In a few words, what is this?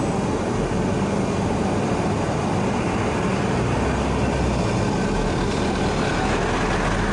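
traffic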